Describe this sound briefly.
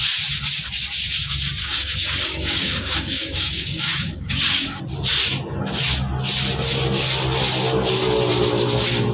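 Scrubbing a wet, soapy concrete floor: a steady rasping scrub that keeps on.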